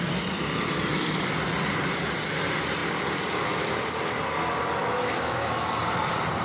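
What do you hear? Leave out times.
A pack of stock cars racing on an asphalt oval, their engines running together in a loud, continuous drone.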